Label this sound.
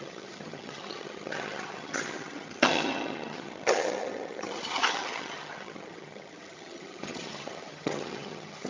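footsteps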